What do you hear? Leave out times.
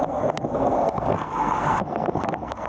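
Water jets from a Fisher & Paykel Nautilus dishwasher's spray arm pounding and splashing over a camera in the rack during the wash cycle: a loud, unbroken, churning rush of water heard from inside the machine.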